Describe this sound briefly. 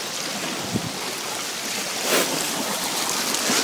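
Steady wash of small waves on a pebble beach, with a few faint crunches of pebbles underfoot.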